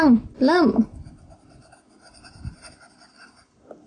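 Pencil scribbling back and forth in every direction to shade in an answer bubble on a paper answer sheet: a faint, quick, irregular scratching that lasts about three seconds.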